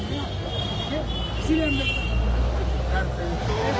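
Men's voices talking in an outdoor crowd over a steady low rumble that swells in the second half.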